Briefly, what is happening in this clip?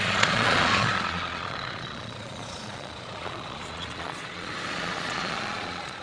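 Dacia Duster 4x4 engines running under load off-road.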